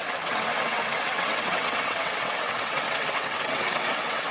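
Water gushing steadily from a newly installed borewell's discharge pipe, pushed up by a 10 hp submersible pump, and splashing onto muddy ground.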